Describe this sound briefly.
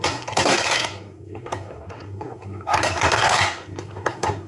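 Hard plastic clicks and clatters from a toy vending machine: coins going into the slot and small toy drink cans dropping into its tray, at irregular intervals over a steady low hum.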